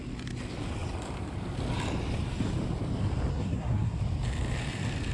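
Wind buffeting the microphone over the wash of sea water churning along a boat's hull, a steady low rumble.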